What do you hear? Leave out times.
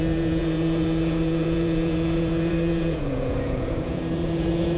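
A liquid-cooled TPR 86cc two-stroke scooter engine running under load at one steady pitch, with wind noise over the microphone.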